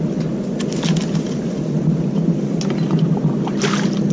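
Kayak paddling: a few paddle strokes, each a short splash with small clicks and knocks, about a second or two apart.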